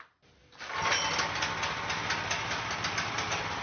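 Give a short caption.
A few scattered knocks and clanks.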